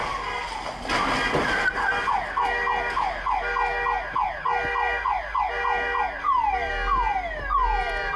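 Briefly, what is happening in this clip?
Car crash.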